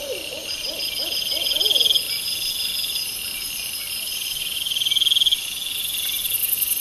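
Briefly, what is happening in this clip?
Crickets chirping in a steady repeating pattern through the night.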